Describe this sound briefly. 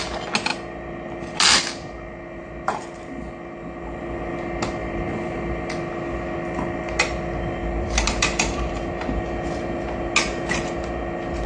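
Scattered sharp clicks and knocks of hard crab shell and utensils against a ceramic plate as a boiled crab is pulled apart by hand.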